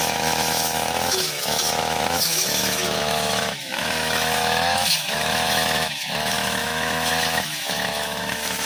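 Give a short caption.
Backpack brushcutter engine running at high speed as its sharpened blade cuts grass.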